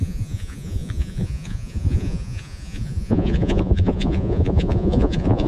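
Strong wind buffeting the microphone outdoors, a gusty rumble that gets much louder about three seconds in. Over it comes a fast, irregular run of sharp clicks.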